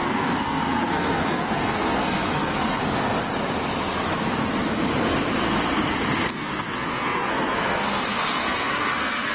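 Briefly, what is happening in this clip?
Road traffic passing on the adjacent road.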